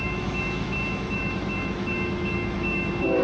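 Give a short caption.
Approaching freight locomotive's multi-chime air horn sounding two blasts.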